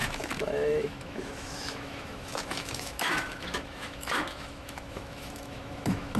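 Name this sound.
hammer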